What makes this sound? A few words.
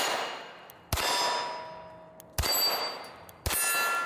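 pistol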